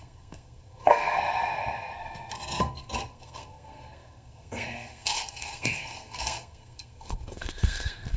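Rustling, scraping and knocking noise from a camera being handled and moved around. The loudest part is a sudden scraping rush a little over half a second in that fades over about two seconds, followed later by scattered clicks and short scrapes.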